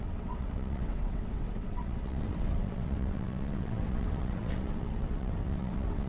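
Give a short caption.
Semi truck's diesel engine running steadily at low speed, with a few faint clicks.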